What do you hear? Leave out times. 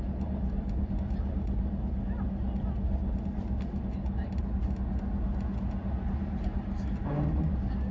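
Volvo B11RT coach's six-cylinder diesel cruising at a steady motorway speed, heard from inside the coach: a constant low hum over tyre and road rumble, unchanging throughout.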